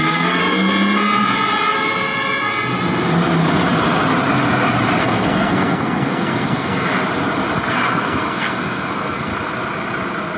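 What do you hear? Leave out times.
Road and vehicle noise swells and fades.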